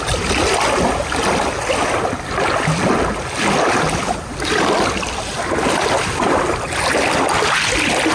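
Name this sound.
waves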